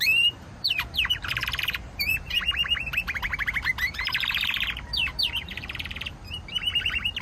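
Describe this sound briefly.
Domestic canaries singing: long phrases of fast trills and rolls with curving whistled notes, separated by short pauses.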